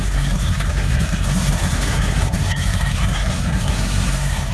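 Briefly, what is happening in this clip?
Motorboat engine idling steadily, a constant low engine note.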